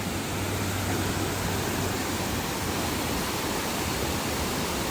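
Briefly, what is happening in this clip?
River rapids: water rushing and tumbling over rocks in a steady, unbroken rush.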